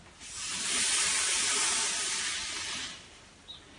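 A man's long, audible Pilates breath through the mouth: a steady hiss of air that starts about half a second in, holds for nearly three seconds and fades away.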